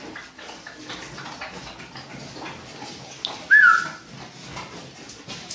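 Dogs moving about on a tile floor with claws clicking and scuffling, and about two-thirds of the way in a brief high-pitched yelp from a dog, falling slightly in pitch, which is the loudest sound.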